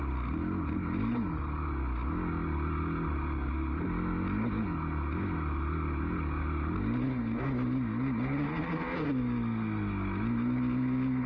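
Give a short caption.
Dirt bike engine under riding load, revving up and down as the throttle is opened and closed.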